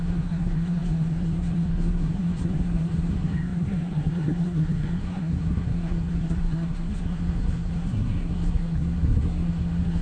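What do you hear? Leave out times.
Truck's diesel engine running steadily at low speed, heard as a constant low hum from inside the cab, with a couple of faint clicks.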